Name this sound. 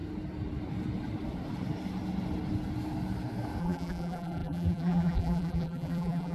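boat engine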